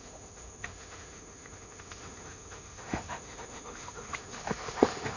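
Dogs panting as they trot over a creek sandbar, with soft footfalls and small splashes as one wades into shallow water near the end.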